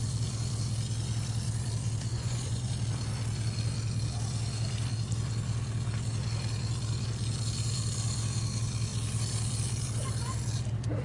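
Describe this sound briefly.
A steady low motor hum.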